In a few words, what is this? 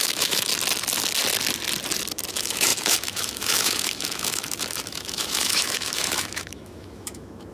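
plastic wrapper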